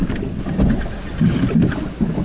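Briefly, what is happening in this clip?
Small waves lapping and slapping irregularly against the hull of a small 21-foot pilothouse boat as it drifts.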